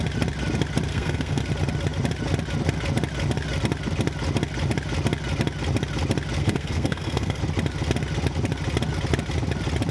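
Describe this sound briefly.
Harley-Davidson Low Rider S's stage 3 122 cubic-inch Milwaukee-Eight V-twin with an S&S 475 cam, through a Two Brothers Racing exhaust, starting up and settling into a steady, pulsing idle with a raspy exhaust note.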